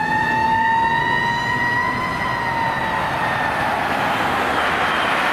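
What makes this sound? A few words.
siren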